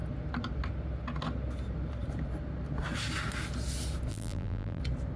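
Thin rods of a toy display stand being pushed into the stand's base: a few faint clicks and taps in the first second and a half, and a brief soft rustle about three seconds in.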